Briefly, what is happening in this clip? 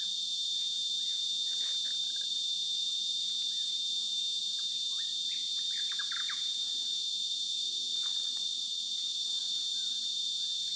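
Loud, steady chorus of insects: a shrill buzzing that holds one pitch throughout.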